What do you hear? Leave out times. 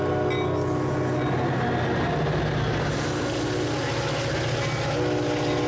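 ACE commuter train: low rumble of the rail cars rolling past close by.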